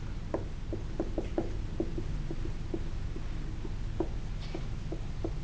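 Dry-erase marker writing on a whiteboard: short, irregular taps and squeaks of the marker tip on the board, several a second, over a steady low hum.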